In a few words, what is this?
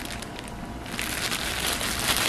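plastic packaging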